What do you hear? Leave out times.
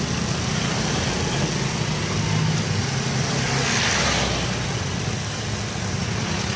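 Motorcycle engine running steadily as the bike rides along in street traffic, a low drone with wind rushing over the phone's microphone and a few brief louder swells of noise.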